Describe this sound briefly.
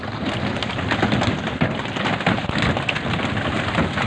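Continuous splashing and spattering of water with a dense run of small slaps and knocks, from small tuna being hooked, swung aboard a pole-and-line fishing boat and flapping on the deck.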